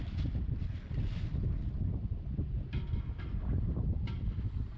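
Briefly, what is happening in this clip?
Wind buffeting the microphone in a steady low rumble, over the crackle of plastic bags being shaken out as pineapple chunks are tipped into stainless steel pots.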